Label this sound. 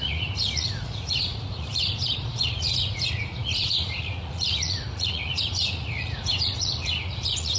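bird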